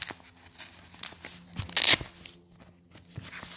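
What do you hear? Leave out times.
Handling noise from a fabric tool pouch being moved and opened, with three short rasping sounds spread through.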